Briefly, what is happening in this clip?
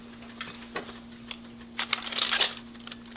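Sterilization pouch rustling and crinkling, with light clicks of metal dental instruments, as the instruments are handled and packed. The sounds come in irregular bursts over a steady low machine hum.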